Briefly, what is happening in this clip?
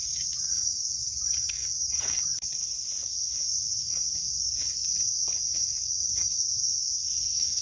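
A steady high-pitched drone of insects runs throughout. Frequent short clicks and rustles of hands and a small knife working in dry leaf litter break into it.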